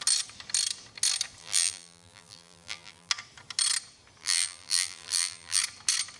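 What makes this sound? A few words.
ratchet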